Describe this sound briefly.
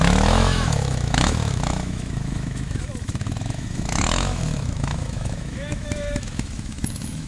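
Trials motorcycle engine running at low revs throughout.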